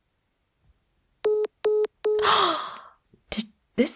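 A phone's call-ended tone: three short, identical beeps about half a second apart, the sign that the other party has hung up. It is followed by a breathy sigh and a short click near the end.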